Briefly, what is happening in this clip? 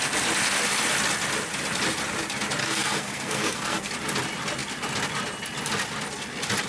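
John Deere tractor running steadily while pulling a small square baler.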